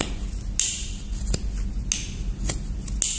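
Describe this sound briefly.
Carving knife slicing chips from a small block of wood by hand.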